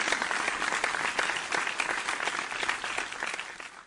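Applause: many hands clapping, fading out near the end.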